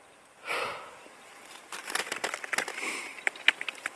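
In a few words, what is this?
sniff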